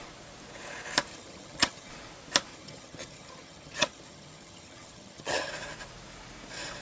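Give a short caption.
Pencil scratching on sketchbook paper in separate short strokes and sharp ticks.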